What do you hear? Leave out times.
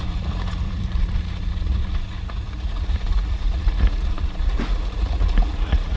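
Mountain bike ridden fast down a dirt and gravel trail: tyre rumble, wind on the microphone and scattered clicks and rattles from the bike over bumps.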